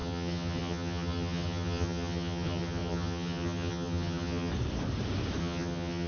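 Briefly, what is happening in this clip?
Fret SNCF BB 27000 electric locomotive passing.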